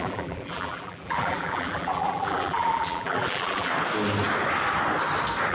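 Table tennis ball knocking: short hollow plastic clicks as it is tapped on rackets and bounces on the table.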